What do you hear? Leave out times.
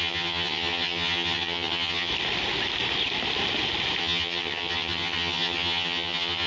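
Steady rain falling, with many small drops ticking close by.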